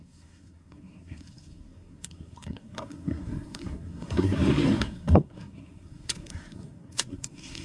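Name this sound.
boat handling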